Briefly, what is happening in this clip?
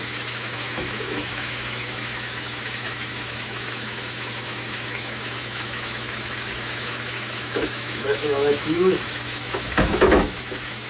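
Steady sizzle of a ribeye steak frying in its own fat in a hot cast iron pan, with a wire masher working mashed potatoes in a stainless steel pot.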